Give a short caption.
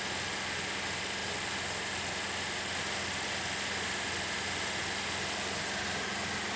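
Sewer jetter running steadily: a constant low hum from its pump unit under the hiss of high-pressure water jets spraying from the jetting nozzle.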